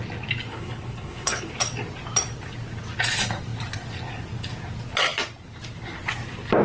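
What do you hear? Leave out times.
Close-up eating of instant noodles: chopsticks clicking against a small bowl, with noisy slurps and chewing between the clicks. The sounds come in scattered short strokes.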